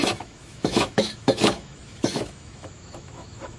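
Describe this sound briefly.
Hand plane shaving a wooden 4x4 leg in about ten quick rasping strokes, taking a little material off so it fits the swing-set bracket.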